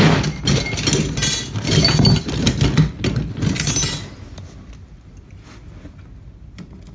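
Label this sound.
hand tools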